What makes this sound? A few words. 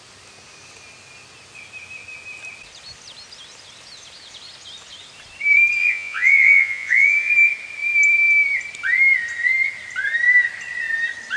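coyote howl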